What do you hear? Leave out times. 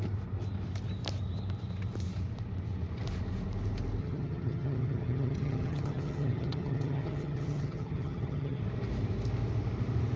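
Volkswagen Golf Mk4 heard from inside the cabin while driving: a steady low engine hum at low revs, mixed with road noise, and a few short clicks.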